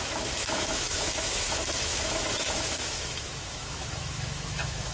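Battered shrimp fritters sizzling in shallow oil in a nonstick frying pan, with a few light clicks of chopsticks against the pan. The sizzle grows softer after about three seconds.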